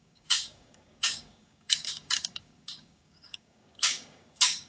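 Sharp clicks from the exposed mechanism of a Brunsviga Nova 10 mechanical calculator as it is worked by hand: about seven single clicks at irregular intervals, with near silence between them.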